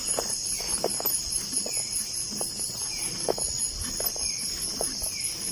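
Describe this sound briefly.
Night chorus of insects, several crickets or katydids trilling steadily at high pitch, with a short falling chirp repeating over and over beneath them.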